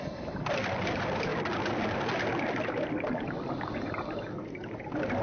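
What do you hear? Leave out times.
Water gurgling and rushing in two long surges.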